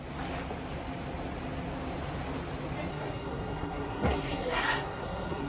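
Steady rush of wind and sea on the open deck of a moving ship. A single sharp knock comes about four seconds in, followed by a brief raised voice.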